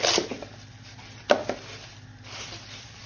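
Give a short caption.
Knife cutting a green bell pepper on a wooden cutting board: about five short, crisp cuts through the pepper's flesh.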